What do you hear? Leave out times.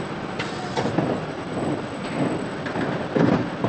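Plastic parts trays holding painted motorcycle tank covers knocking and clattering as they are handled on a roller conveyor and pushed into a metal rack, over a steady factory hum.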